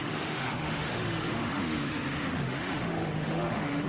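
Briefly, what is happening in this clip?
Motocross dirt bike engines revving on the track, the pitch rising and falling over and over as riders accelerate out of corners and shift gears.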